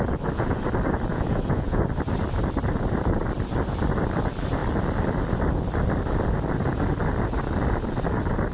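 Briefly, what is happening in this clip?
Strong wind buffeting the camera's microphone: loud, continuous wind noise that flutters in gusts without letting up.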